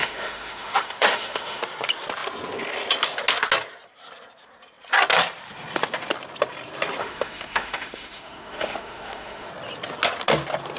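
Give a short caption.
Skateboard wheels rolling on concrete, with many sharp clacks as boards pop, land and strike concrete ledges.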